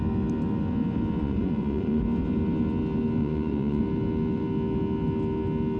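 Steady cabin noise of a Boeing 737-700: the dense rushing sound of the airliner's CFM56-7B turbofans and airflow, with several steady humming tones over it.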